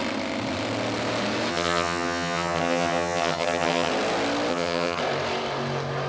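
Two Pro Doorslammer drag cars launching from the start line and running at full throttle down the strip, their engines loud and steady, the pitch sweeping up and down as they accelerate.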